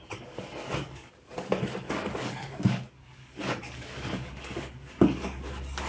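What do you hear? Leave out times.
Cardboard carton flaps rustling and scraping as a jute-covered gift box is worked out of the carton by hand, with scattered knocks and rubbing.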